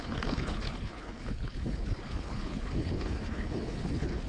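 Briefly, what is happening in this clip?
Mountain bike riding over rough, rocky trail: a continuous rush of tyre noise, with rapid clicks and rattles from the bike over the bumps and a low rumble of wind on the microphone.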